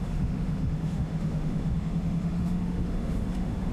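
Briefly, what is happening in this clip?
Lada Niva's engine droning steadily, heard from inside the cabin as it drives over a snow-covered track, with rumble from the tyres and body.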